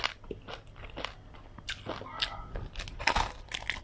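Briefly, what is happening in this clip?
Crunching and chewing of crisp fried perilla leaves crusted with seeds in chili crisp, a close run of sharp, crackly bites one after another.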